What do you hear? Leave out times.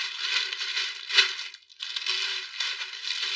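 Clear plastic garment bags crinkling and rustling as folded clothes are handled in and out of them, in a near-continuous run with short pauses.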